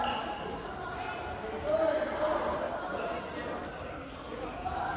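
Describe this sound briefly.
Volleyballs bouncing and being struck on a gym floor in a busy drill, over the overlapping voices and calls of many players, all echoing in a large sports hall.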